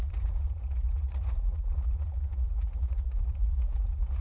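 Steady low rumble of an off-road vehicle driving slowly along a wet, rocky dirt track.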